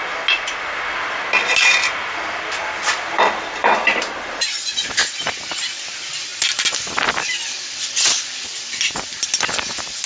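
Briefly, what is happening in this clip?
Irregular metallic clinks and taps: an Allen key, bolts and small parts knocking against an aluminium motorcycle engine crankcase as it is worked on by hand.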